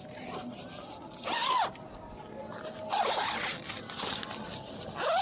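Nylon tent door zipper pulled in four short strokes, each a quick zip whose pitch rises and falls.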